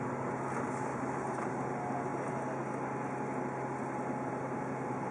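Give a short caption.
Interior of an Orion VII hybrid-electric transit bus on the move.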